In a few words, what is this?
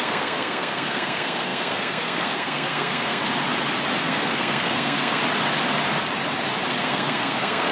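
rain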